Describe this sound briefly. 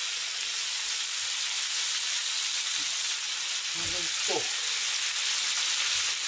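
Chopped vegetables, minced meat and freshly added tomato frying in a pan with a steady sizzle.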